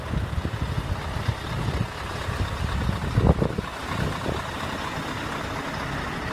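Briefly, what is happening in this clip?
Scania R520's V8 diesel engine idling steadily.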